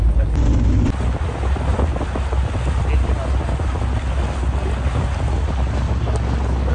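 Yacht under way: the engine's steady low rumble under wind buffeting the microphone and the wash of water along the hull. There is a short louder patch about a second in, then the sound stays even.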